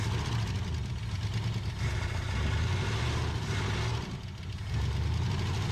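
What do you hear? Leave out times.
1965 Ford Falcon's 289 V8 running and pushed harder in a few surges, straining against a stuck front wheel, with dips as it is eased off between surges.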